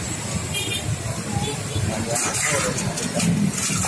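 A steady low engine rumble of a road vehicle running, with a few short clicks and scrapes of a plastic fuel pump holder being handled and set into a metal bowl.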